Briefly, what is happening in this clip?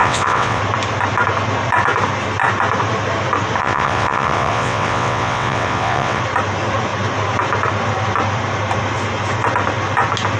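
Metal spoons clicking and scraping against each other and the metal madeleine pan as batter is spooned into the shell moulds: irregular light clicks in small clusters, over a steady low hum.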